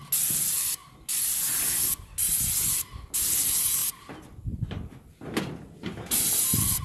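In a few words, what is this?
paint sprayer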